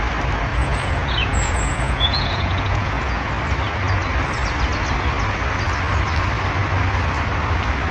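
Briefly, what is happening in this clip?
Steady outdoor background rumble and hiss.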